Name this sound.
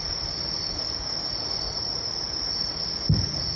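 fireworks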